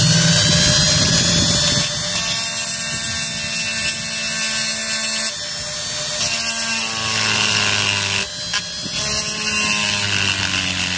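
Handheld rotary tool with a small cylindrical grinding bit running at high speed and grinding metal, a high whine over a grinding hiss whose pitch shifts as the bit bites into the notched edge of a metal washer.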